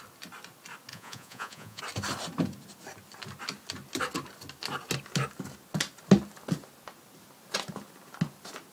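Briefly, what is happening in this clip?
A search-and-rescue dog's claws ticking on a bus floor as it moves along the aisle, with panting.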